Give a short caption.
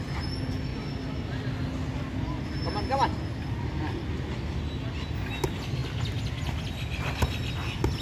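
Boxing gloves striking focus pads in scattered single smacks, over a steady low background rumble.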